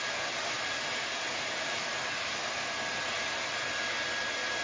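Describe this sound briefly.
Cordless stick vacuum running steadily with a high whine over its motor noise.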